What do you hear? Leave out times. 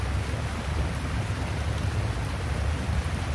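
Steady rain pouring down on tree foliage, an even hiss of drops with a steady low rumble underneath.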